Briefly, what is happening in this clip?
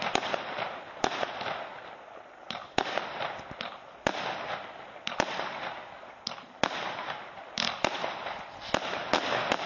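Aerial fireworks going off.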